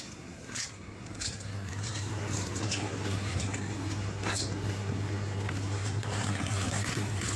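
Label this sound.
footsteps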